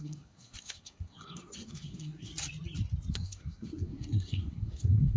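Small clicks and rustles of a paper seed packet and beetroot seeds being handled during hand sowing, over a faint outdoor background. A louder low rumble comes in about four and a half seconds in.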